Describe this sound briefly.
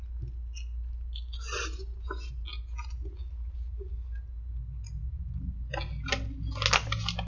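A person biting into and chewing a soft chicken sandwich close to the microphone: scattered wet mouth clicks and crackles.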